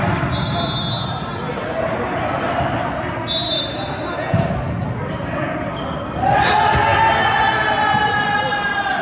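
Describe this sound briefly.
Volleyball game on an indoor gym court.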